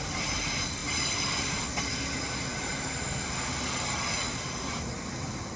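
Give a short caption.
Pair of Class 800 Intercity Express Train units running along a curved platform, the wheels squealing with several high-pitched tones over a rumble of running gear, with occasional clicks and knocks.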